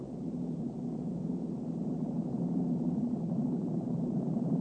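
A low, steady drone with a couple of held tones and almost nothing high-pitched.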